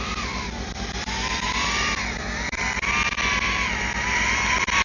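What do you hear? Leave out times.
FPV racing quadcopter's motors whining.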